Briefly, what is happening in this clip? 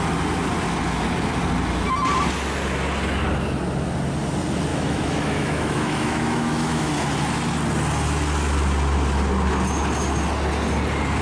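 Heavy trucks and other traffic passing one after another on a busy highway: engines running over a steady roar of tyre noise. One engine note after another comes and goes as each vehicle passes.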